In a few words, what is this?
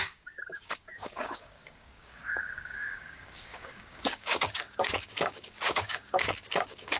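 wood knocking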